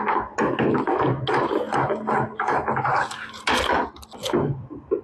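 Hard plastic clattering, knocking and scraping as a top-loading washer's control panel housing is unscrewed and worked loose with a screwdriver: a dense string of short knocks and rattles.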